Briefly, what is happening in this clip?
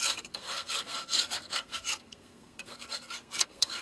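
Hand scraper scraping the underside of a box truck body in quick repeated strokes, in runs broken by a few brief pauses.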